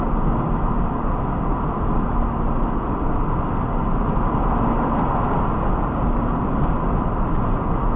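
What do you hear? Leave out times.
Steady road and engine noise of a car driving at highway speed, heard from inside the cabin, swelling briefly a few times.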